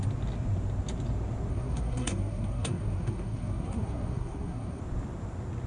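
A steady low rumble, with a few light metallic clicks and taps from the laptop-mount pole and its clamp hardware being handled and tightened, most of them in the first half.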